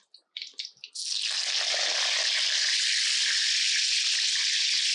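Whole tomatoes frying in hot oil in a steel kadhai. A loud, steady sizzle starts suddenly about a second in and holds.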